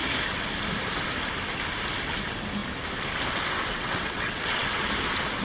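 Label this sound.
waves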